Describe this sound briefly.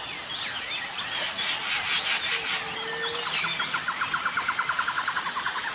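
Woodland ambience: birds calling with short trills and whistles over a high, evenly repeated insect chirp.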